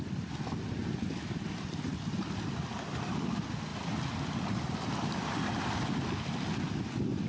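Wind buffeting the microphone, a steady low rushing rumble with a gusty flutter, over the wash of choppy water.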